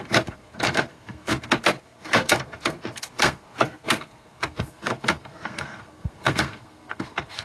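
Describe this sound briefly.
Irregular clicks, taps and rattles of hands handling metal and plastic parts inside an HP ProLiant DL360e Gen8 server chassis while seating a new motherboard.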